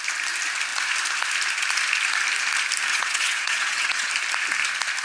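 Audience applauding with many hands clapping; the applause builds over the first second, then holds steady.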